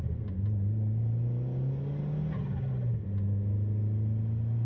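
Big-turbo 1.4-litre turbocharged four-cylinder of a Chevy Sonic pulling under load, heard from inside the cabin. Its pitch steps down twice, about half a second in and again about three seconds in, as at upshifts.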